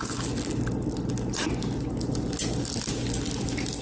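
Toast spread with a layer of melted crayon wax being bitten and chewed: irregular crisp cracks and crunches, with a few louder ones in the second half.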